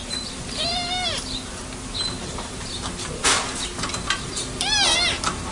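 Kitten meowing: two short, high-pitched meows that rise and fall in pitch, about half a second in and about four and a half seconds in, with a third starting near the end. A single sharp knock comes a little before the middle.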